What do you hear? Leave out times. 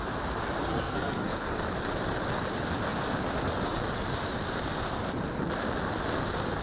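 Steady rush of airflow over an RC glider's fuselage and the onboard camera's microphone in gliding flight, with faint high whistles coming and going.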